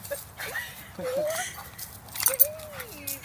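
Dog whining and whimpering in excitement as it greets its returning owner: thin, high cries that rise and fall, with short yips between them and a louder cry near the end.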